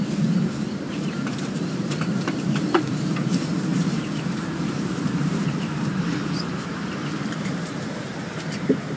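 Outdoor ambience: birds calling with short, scattered chirps over a steady low hum, with a faint click or two.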